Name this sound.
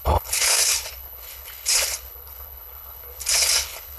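ratchet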